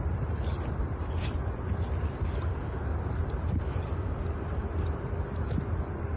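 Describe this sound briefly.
Steady, high-pitched chorus of night insects running throughout, with scattered small clicks.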